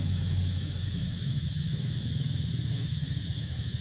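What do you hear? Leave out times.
Continuous high-pitched insect drone, as from a cicada chorus, holding steady throughout, over a low rumble.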